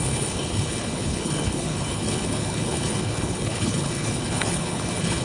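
Steady humming drone of a large honey bee colony clustered over its nest. Near the end a single sharp click cuts in, and the sound dips briefly after it.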